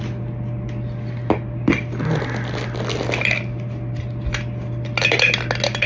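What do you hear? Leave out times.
A metal Funko Soda can being opened by hand.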